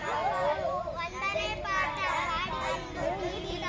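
Children's voices: several young children talking, at times over one another.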